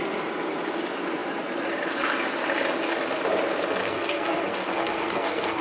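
Boiling water poured from an electric kettle into thin pancake batter in a glass bowl, a steady liquid pour that scalds the batter. Underneath is a steady low hum.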